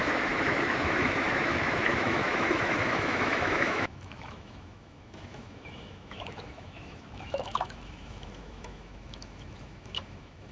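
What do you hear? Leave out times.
Creek water rushing steadily over a beaver dam of sticks and branches.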